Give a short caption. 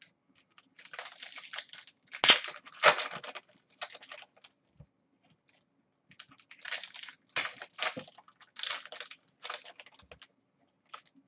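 Foil trading-card pack wrappers being torn open and crinkled by hand.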